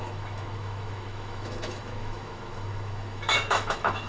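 Reverse vending machine's conveyor drive humming steadily while a returned glass bottle is carried out on the belt. About three and a half seconds in, the glass bottle clinks and knocks several times in quick succession.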